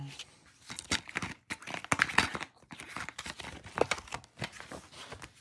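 A plastic DVD case and its paper insert being handled. The paper rustles and crinkles, and the case gives irregular clicks and knocks.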